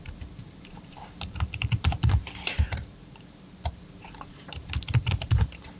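Computer keyboard typing: two short runs of keystrokes, the first starting about one and a half seconds in and the second about four and a half seconds in, as text is entered into a configuration file.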